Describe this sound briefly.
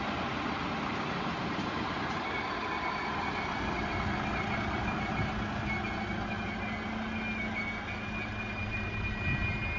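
LINT 41 diesel multiple units running through the station: a steady diesel engine and wheel-on-rail rumble.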